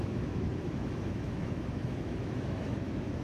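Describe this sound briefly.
Freight cars rolling over a trestle make a steady low rumble of wheels on rail, mixed with wind on the microphone.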